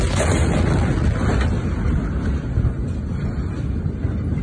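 Loud, steady rumbling roar with wind buffeting a phone's microphone as the blast wave of the Beirut port explosion sweeps over.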